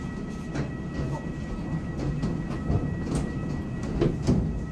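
Footsteps on a hard floor with irregular knocks and clatter, about one or two a second, over a steady low rumble and a faint high hum.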